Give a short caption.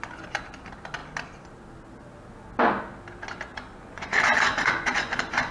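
Stainless-steel surgical instruments, hemostat forceps, clinking and rattling in a steel kidney dish as they are handled. A few light clicks come first.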